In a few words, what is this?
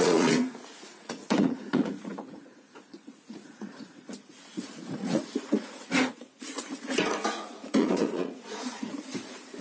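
drill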